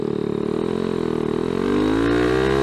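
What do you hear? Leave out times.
Zongshen ZS190 single-cylinder engine on a Grom-style motorcycle idling low, its idle set a little down.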